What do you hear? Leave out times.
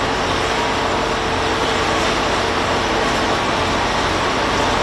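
Steady drone of a running vehicle engine, with a faint constant hum above it and no change in pace.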